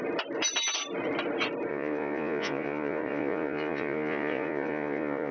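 Steady mechanical running noise, like a motor or fan running, with a short metallic ring about half a second in.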